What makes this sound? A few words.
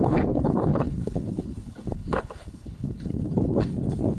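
bird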